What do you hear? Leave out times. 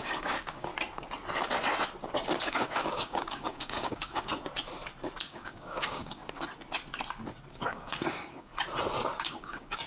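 Close-miked eating sounds: biting into and chewing a chicken leg, with spoonfuls of soup, in irregular bursts.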